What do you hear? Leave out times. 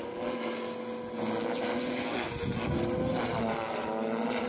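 JR Forza 450 radio-controlled helicopter in flight: a steady high whine from its electric motor and spinning rotors.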